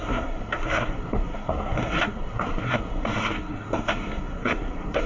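Steel trowel scraping and scooping wet mortar in a plastic tub: a series of short, irregular rough scrapes.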